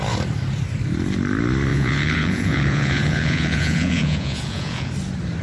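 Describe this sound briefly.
Dirt bike engine revving up and down as a motocross bike rides the track jumps, its pitch rising and falling over and over.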